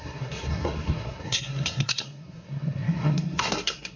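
Insulation being stripped off a standing fan's speed-selector wires with a blade and pliers: scraping with a few sharp metallic clicks, several in quick succession near the end, over a low steady hum.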